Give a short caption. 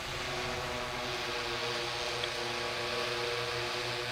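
Multirotor delivery drone in flight, its propellers giving a steady hum of several tones over a hiss of rushing air.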